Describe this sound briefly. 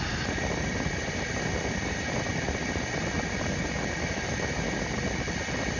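A 0.75 kW CNC milling spindle running steadily at about 6,000 rpm with a constant whine while a 60° engraving cutter cuts shallow passes into a hardened-steel seal die.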